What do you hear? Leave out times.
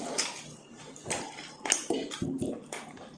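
Chewing and mouth smacking while eating stewed meat and rice by hand: an irregular run of short clicks and smacks.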